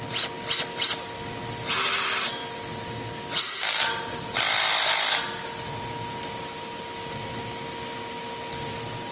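Power drill run in short bursts: three quick trigger taps, then three longer runs of about half a second to a second each, one spinning up to a high whine.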